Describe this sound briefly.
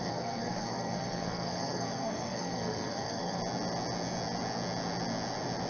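Tattoo machine running with a steady hum as its needle lines a tattoo outline into skin.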